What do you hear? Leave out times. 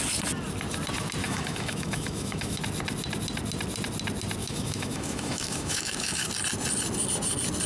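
Hand brush scrubbing the grimy metal engine cases of a Honda CBX125 engine in rapid back-and-forth strokes, cleaning it down for polishing.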